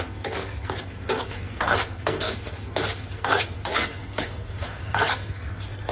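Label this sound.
stirring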